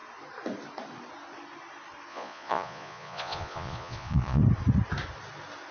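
Things being handled on a wooden desk as a whiteboard eraser is set down and a marker picked up: a few light clicks, then a short cluster of dull knocks about four and a half seconds in, the loudest sound.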